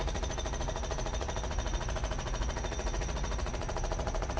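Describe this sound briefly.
Bobcat E32 mini excavator's diesel engine running steadily.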